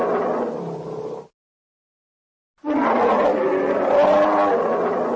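A bear's roar, the same recording played twice: a loud, wavering call that fades out about a second in, then after a second of silence starts again and fades near the end.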